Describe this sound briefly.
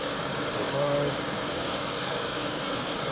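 Small machined model Stirling cycle engine running steadily at speed.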